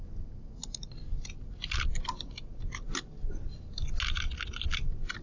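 Computer keyboard keystrokes: a few scattered key clicks, then quicker runs of clicks about three and a half seconds in and again just before the end.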